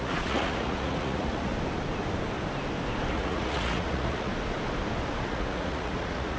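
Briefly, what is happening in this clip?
Sea surf washing onto a flat sandy beach, a steady hiss of breaking waves with wind on the microphone.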